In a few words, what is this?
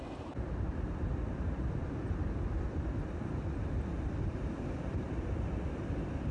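surf and wind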